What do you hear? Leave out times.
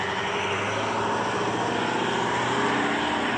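A school bus driving past close by.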